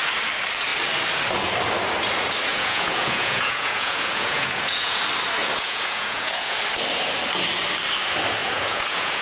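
Noisy game-side din with scattered knocks and thuds throughout, and faint voices in the mix.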